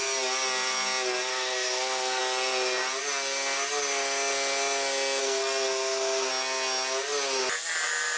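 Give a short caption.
Makita jigsaw cutting a curve through a pine board.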